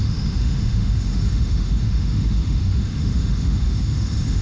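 Airliner cabin noise on final approach to landing: a steady deep rumble with a few high, even whining tones from the engines over it.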